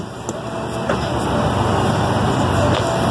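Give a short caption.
Styrofoam packing being handled inside a cardboard box.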